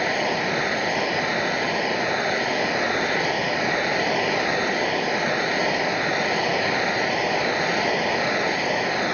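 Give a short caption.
Gas torch flame running steadily with a loud rushing hiss and a faint wavering whistle, heating a split cast iron piston ring held open on a steel wedge to set its gap.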